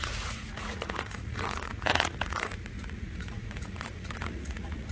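Vintage German eight-day pendulum wall clock ticking. A louder burst of rustling and crackling comes about two seconds in.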